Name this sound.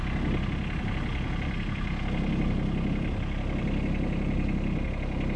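tractor engine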